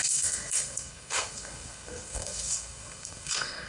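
A few brief crinkles and taps of a cardstock sticker pack in its plastic sleeve being handled, about a second in and again near the end, with quiet between.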